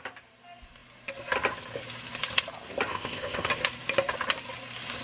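Diced onions sizzling in olive oil in a nonstick pot, frying toward translucent, with a wooden spatula scraping and clicking against the pot as they are stirred from about a second in.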